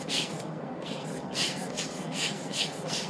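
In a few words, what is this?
screwdriver scraping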